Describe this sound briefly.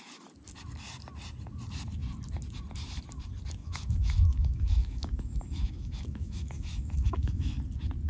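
A young cat lapping milk from a metal dish, its tongue making many small wet clicks.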